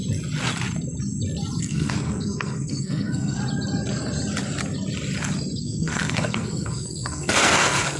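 Low outdoor background noise with brief rustles and handling sounds; about seven and a half seconds in, a louder rustle of leaves and undergrowth brushing past.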